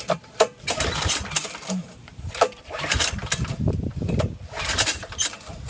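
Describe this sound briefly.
Recoil pull starter on a Kawasaki FS481V V-twin mower engine being pulled several times in a row. Each pull whirs the rope out and cranks the engine over with a chugging sound, but it does not start because the ignition is off.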